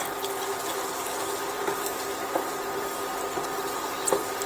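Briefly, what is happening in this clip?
Wooden spatula stirring minced pork, tomato and water simmering in a nonstick frying pan, with a few short knocks of the spatula against the pan, over a steady hum.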